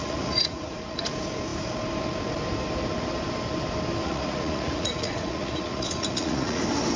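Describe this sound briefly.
Metal lathe running steadily.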